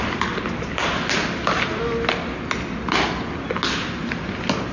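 Baseballs smacking into leather gloves during catch practice: a string of sharp pops at an uneven pace, about two or three a second, some louder and closer than others.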